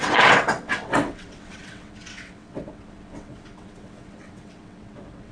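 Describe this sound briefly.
Small hand tools clicking and clinking against a metal keystone jack and the workbench while network cable wires are set and punched down.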